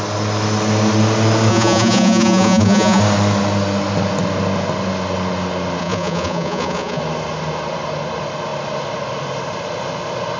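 Chevy Metro driving past: its engine note grows louder as it approaches, peaks about two and a half seconds in as it goes by, then drops in pitch and fades into the distance.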